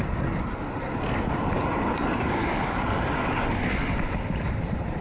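Wind rushing over an action camera's microphone while cycling, with a car going by in the middle that swells and fades over about three seconds.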